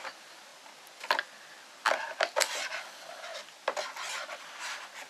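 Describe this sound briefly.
Hands handling a Google Nest Mini and its packaging: irregular rubbing and rustling with light clacks of plastic and cardboard.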